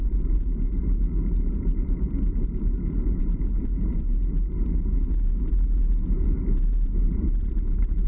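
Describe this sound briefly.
Mountain bike tyres rolling along a coarse gravel trail, with wind on the camera microphone: a loud, steady low rumble throughout.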